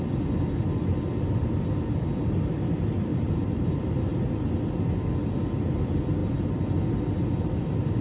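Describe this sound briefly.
Steady engine and air noise inside the cabin of an Airbus A320 climbing after takeoff, heard from a window seat over the wing. It is a constant low noise with a thin, steady whine above it.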